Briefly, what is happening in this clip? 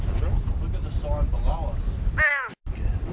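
A boat's Yamaha outboard running under way with water rushing past the hull.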